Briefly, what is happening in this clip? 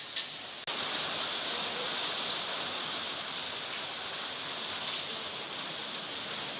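Heavy rain falling steadily, splashing on paving and roofs as a dense, even hiss.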